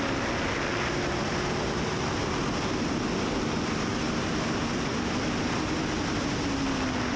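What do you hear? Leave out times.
Lotus 79 Formula 1 car's Cosworth DFV V8 heard onboard at speed.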